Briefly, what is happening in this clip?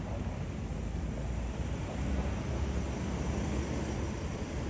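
Steady city street ambience: an even low rumble with a wash of noise over it.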